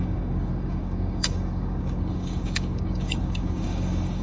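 A fork clicks lightly against a salad bowl a few times while eating, the sharpest click about one and a half seconds in, over a steady low hum.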